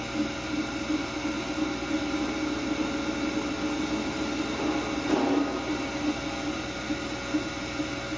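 Unison centerless grinder running steadily, its grinding-wheel spindle and variable-speed centerless unit making a constant machine hum with several steady whines; the spindle sounds good. Briefly rougher about five and a half seconds in.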